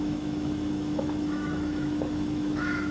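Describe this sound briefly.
A man taking a long drink of beer from a glass mug.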